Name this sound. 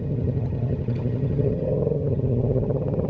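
motorcycle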